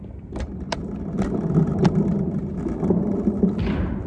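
Handling noise from the recording phone being picked up and turned: a low rubbing rumble with several sharp clicks and knocks in the first half.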